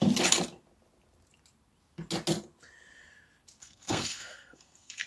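Tool-handling noise on a workbench: three short clunks and rustles about two seconds apart as a power tool is set down and another is picked up, with quiet between them.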